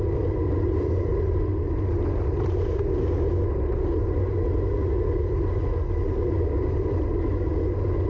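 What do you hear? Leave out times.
Steady wind rush and road noise on the microphone of a handlebar-mounted action camera on a road bike moving at about 22–23 mph, heavy and low.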